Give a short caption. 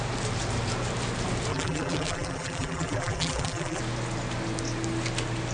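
Hotteok frying in shallow oil on a flat griddle: a steady sizzle over a low steady hum.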